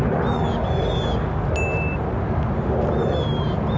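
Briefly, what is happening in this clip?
A flock of common grackles calling.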